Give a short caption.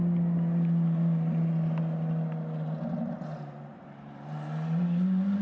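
Lamborghini Aventador's V12 engine running loud at low, steady revs as the car pulls past.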